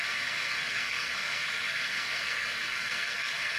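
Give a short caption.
Sound decoder of a model DR class 118 diesel locomotive playing a steady diesel engine running sound through its small onboard speaker, thin with little bass.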